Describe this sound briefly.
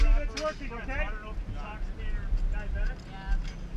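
An engine running steadily with a low hum, under muffled voices.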